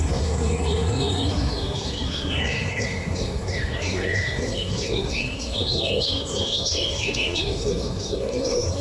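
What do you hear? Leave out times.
A chorus of songbirds singing in a spring woodland: many overlapping chirps, trills and whistles.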